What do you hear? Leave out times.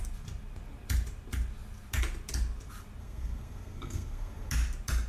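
Typing on a computer keyboard: irregular key clicks, some in quick runs and some single.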